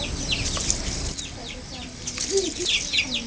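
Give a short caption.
Birds chirping.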